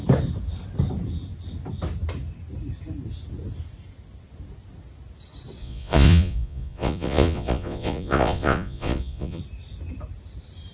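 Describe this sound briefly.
Homemade compressed-air engine in a VW Beetle being tried out: clicks and knocks.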